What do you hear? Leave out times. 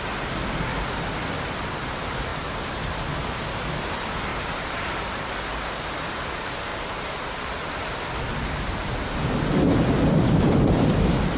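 Steady rain with two rolls of thunder.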